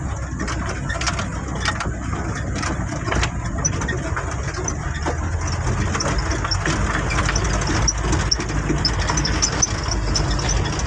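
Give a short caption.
Truck engine running steadily, heard from inside the cab, as it crawls over a rough stony dirt track; the cab rattles and knocks again and again as it jolts over the stones.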